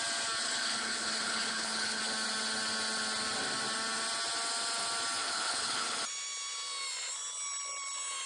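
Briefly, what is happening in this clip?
Oscillating multi-tool with a round grit-edged blade cutting into a red brick.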